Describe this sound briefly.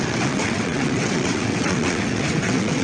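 Long freight train of container wagons rolling past at speed.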